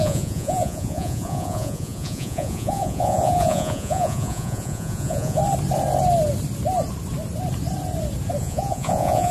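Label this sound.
dove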